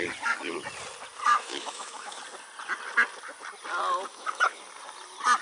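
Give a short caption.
Ducks quacking over and over, mixed with calls from other farm poultry.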